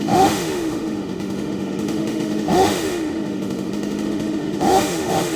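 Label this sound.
chainsaw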